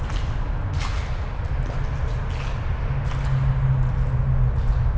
Williamson Creek, Austin, TX, USA - Walking in a Tunnel
Recorded with a pair of DPA 4060s and a Marantz PMD661